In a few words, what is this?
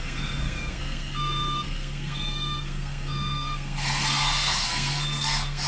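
reversing alarm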